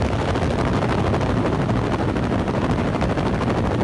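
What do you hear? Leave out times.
Helicopter in flight.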